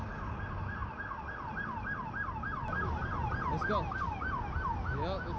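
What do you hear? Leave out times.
Emergency vehicle siren in yelp mode.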